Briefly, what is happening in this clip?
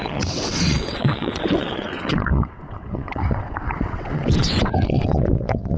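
Water splashing and sloshing against a camera at water level as a bodyboarder paddles out on his board.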